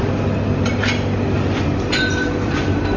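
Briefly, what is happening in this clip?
Buffet-room ambience: a steady low hum with a few scattered clinks of crockery and glassware.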